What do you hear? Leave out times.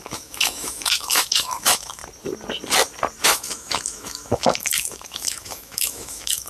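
A person chewing and crunching a mouthful of rice, dal and fried vegetables, eaten by hand, with many small sharp mouth clicks and a few louder bites.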